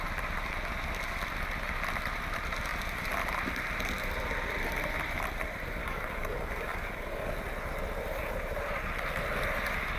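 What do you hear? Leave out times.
Märklin model ICE train running along the track, heard from a camera riding aboard.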